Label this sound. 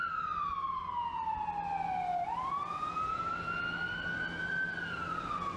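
siren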